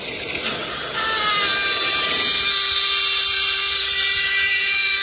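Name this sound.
water pump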